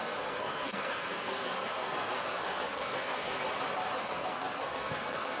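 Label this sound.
jet engine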